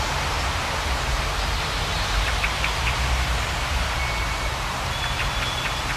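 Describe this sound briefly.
Steady low rumble and hiss of open-air ambience, with a few short, high bird chirps scattered through it.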